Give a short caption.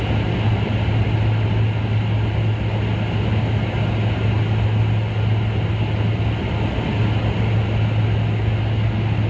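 Steady drone of a sightseeing aircraft's engine heard inside its cabin in level flight: a loud, constant low hum under an even rushing hiss.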